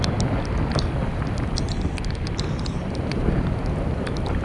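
Wind buffeting a GoPro's microphone while riding a bicycle: a steady low rushing noise, with many small sharp ticks scattered throughout.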